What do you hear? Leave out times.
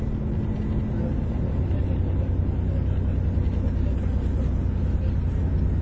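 Inside an Alexander Dennis Enviro400 MMC double-decker bus on the move: a steady low drone of its Cummins six-cylinder diesel engine mixed with road and cabin noise.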